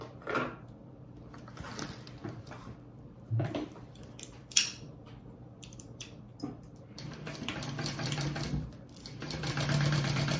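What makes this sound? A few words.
sewing machine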